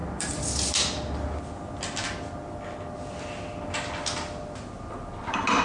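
Handling sounds at a workbench: a few short clicks and light knocks from a steel tape measure and a wooden drawer box being handled. The loudest knock comes near the end.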